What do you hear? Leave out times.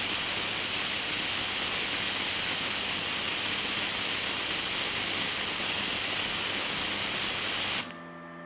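Gasless flux-core arc welding with a Parkside PIFDS 120 A1 inverter welder.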